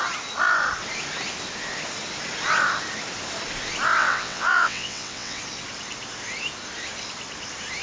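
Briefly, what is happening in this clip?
A crow cawing: six loud caws in quick succession.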